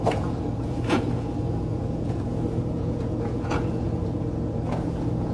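Four light knocks of kitchen utensils on cookware, spread over the few seconds, with a steady low hum underneath.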